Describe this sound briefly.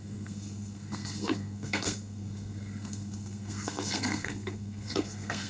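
Postcards being handled and leafed through.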